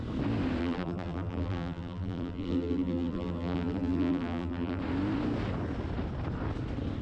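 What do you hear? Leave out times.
Husqvarna FE 350 enduro bike's single-cylinder four-stroke engine, heard from the rider's position while it is ridden hard along a dirt trail. The revs rise and fall over and over as the throttle is opened and shut.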